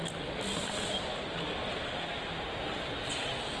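Serrated pocket-knife blade drawn through a handheld sharpener's honing rods, the steel chattering over the teeth in short scraping strokes about half a second in and again near the end. Steady background noise of a crowded hall runs underneath.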